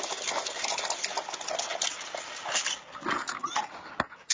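Hard plastic wheels of a Big Wheel-style tricycle rattling and grinding along asphalt, with a sharp knock a little after four seconds in as the trike tips over.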